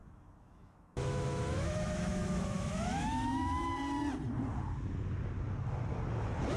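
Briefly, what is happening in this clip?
FPV racing quadcopter's 2306 2400 kV brushless motors whining.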